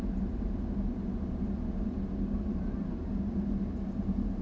stromboli, ginostra - power station
the community at ginostra can't rely on solar power only and has to run diesel generators too.
20 October, 10:20